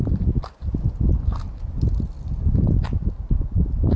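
Footsteps of a person walking on paved ground, uneven knocks over low rumbling noise on a phone microphone.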